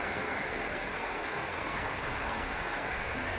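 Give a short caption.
Small waterfall pouring into a rock pool: a steady rush of falling water.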